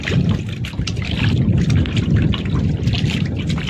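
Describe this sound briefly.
Choppy water lapping and slapping against the hull of a small wooden boat, irregular small splashes over wind rumbling on the microphone.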